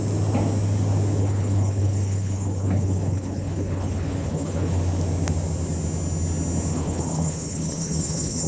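A steady low drone of a distant motor, a little louder about half a second in, with a faint high-pitched whine above it.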